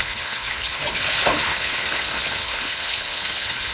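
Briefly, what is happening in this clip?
Marinated chicken pieces going into hot oil in a nonstick frying pan.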